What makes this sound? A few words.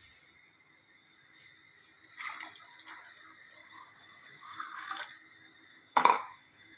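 pouring water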